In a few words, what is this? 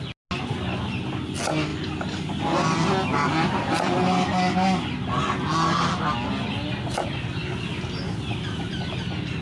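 knife chopping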